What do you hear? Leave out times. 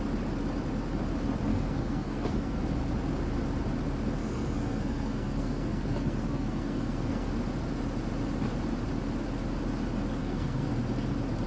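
Street trams running on street-embedded rails amid steady traffic noise, an even, continuous sound heaviest in the low range, with a few faint clicks.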